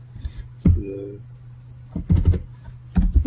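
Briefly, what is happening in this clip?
Computer keyboard keys clicking in irregular bursts as a terminal command is typed, over a faint steady low hum.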